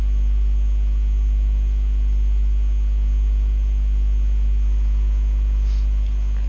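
Steady low electrical mains hum, with a couple of faint ticks near the end.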